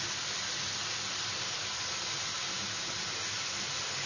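A steady, even hiss that does not change or break.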